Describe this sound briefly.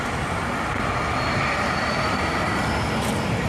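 Steady city traffic noise mixed with a red double-deck regional train rolling slowly across a railway bridge.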